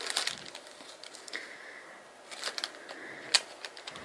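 Light crinkling of a clear plastic bag and small clicks as a camera lens and its caps are handled, with one sharper click a little after three seconds in.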